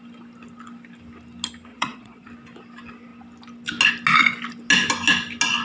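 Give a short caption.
Someone eating.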